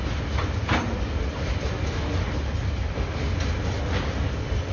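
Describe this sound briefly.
Freight train's loaded container flat wagons rolling past at close range: a steady low rumble of steel wheels on rail, with a few sharp clicks from the wheels.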